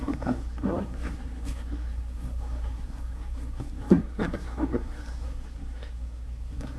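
Light handling sounds of hands pressing and working a vinyl D-ring patch onto an inflatable paddle board: scattered soft taps and rubs, with one sharper knock about three and a half seconds in, over a steady low hum.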